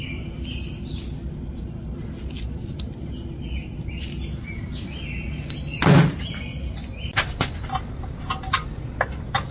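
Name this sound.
workshop noise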